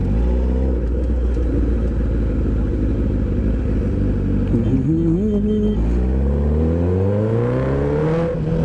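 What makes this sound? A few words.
motorcycle engine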